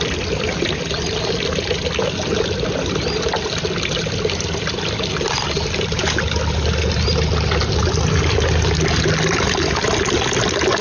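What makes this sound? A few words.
pond fountain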